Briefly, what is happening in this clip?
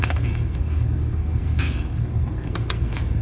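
Yellow-handled straight-cut aviation snips cutting small notches in sheet metal: a series of short sharp metallic snips and clicks.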